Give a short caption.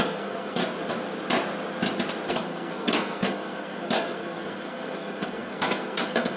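Popcorn kernels popping inside a microwave popcorn bag.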